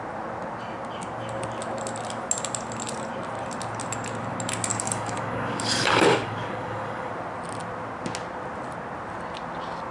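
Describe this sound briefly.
Small clicks and rattles of RC crawler axle parts being handled on a workbench.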